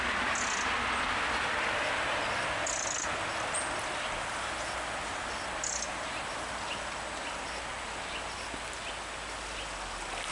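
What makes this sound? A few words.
passing vehicle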